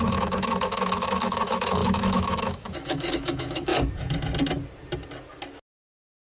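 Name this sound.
threaded rod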